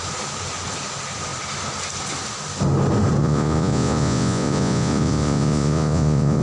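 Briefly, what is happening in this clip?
Heavy rain pouring steadily with thunder rumbling through it.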